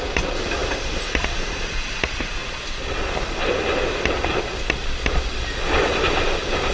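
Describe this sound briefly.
Dirt bike engine running at low speed, with many short crackles and a steady low rumble of wind on the camera microphone.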